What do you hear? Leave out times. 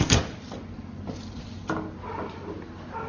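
Chef's knife chopping garlic on a wooden cutting board.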